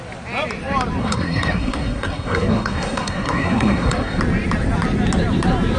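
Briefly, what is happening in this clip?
Indistinct distant shouts and calls of players and sideline spectators on an open soccer field, with scattered faint sharp taps.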